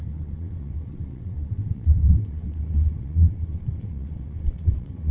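Inside the cabin of a SpiceJet Boeing 737 rolling on the ground: a low rumble with irregular thumps as the wheels run over the pavement, with faint light ticking rattles.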